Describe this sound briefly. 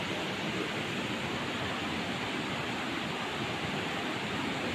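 Waterfall: a steady, loud rush of white water cascading over rocks.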